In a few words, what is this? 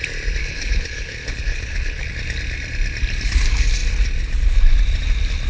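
outboard motor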